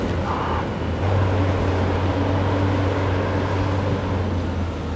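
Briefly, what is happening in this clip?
Large diesel mining machines running: a loaded Komatsu haul truck and a Komatsu WA600 wheel loader working, with the engine note shifting up and down.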